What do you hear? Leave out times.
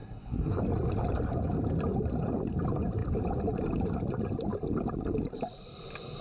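Water churning against an underwater camera housing while swimming, a steady low muffled rumble.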